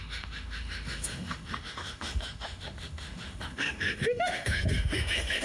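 People laughing in quick repeated bursts, growing louder about three and a half seconds in.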